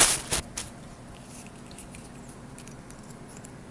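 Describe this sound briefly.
RCA video plugs and cables being handled and swapped over.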